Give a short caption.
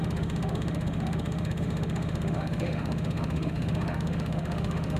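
Steady low drone of a running motor engine, with a man talking over it.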